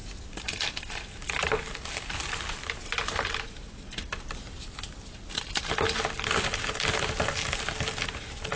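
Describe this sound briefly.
Hands crushing and crumbling blocks of gym chalk into a tub of chalk powder: a continuous stream of irregular dry crunches and crackles, with a few sharper, louder cracks.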